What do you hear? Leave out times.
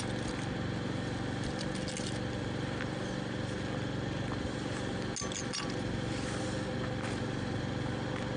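Glass bottles clinking as they are set down in a plastic carrier bag on asphalt: a few separate sharp clinks.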